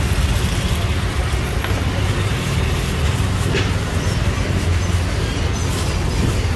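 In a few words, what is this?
street ambience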